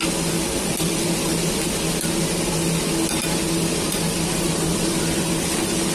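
Hot cooking oil in a wok crackling faintly, with scattered sharp pops, over a steady low hum.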